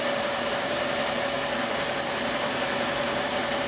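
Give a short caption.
Laser engraver running while it engraves a laptop lid, its head sweeping back and forth: a steady mechanical hum with one strong steady tone.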